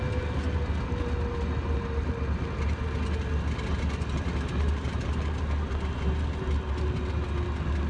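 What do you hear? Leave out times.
Cabin noise of a 1961 Cessna 182, its Continental O-470 six-cylinder engine running with a steady deep drone as the plane rolls along the runway and slows.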